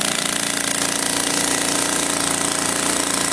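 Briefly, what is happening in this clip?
Kolm EZ65 gasoline model-aircraft engine on its first run, started by flipping the propeller by hand: a few sharp sounds.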